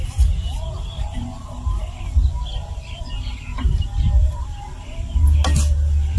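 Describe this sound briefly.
Outdoor field ambience.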